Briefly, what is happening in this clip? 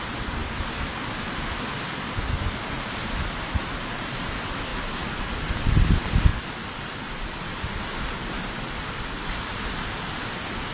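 Steady, even rush of water from a muddy flood torrent swollen by heavy rain.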